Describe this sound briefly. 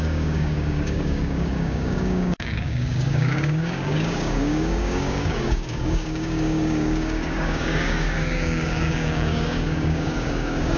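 Mustang's engine held at high revs through a drift, with tyres squealing and skidding.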